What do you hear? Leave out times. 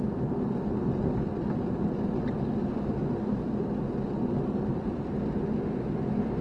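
Steady road noise of a car being driven at an even pace, a low rumble of engine and tyres with no change in speed.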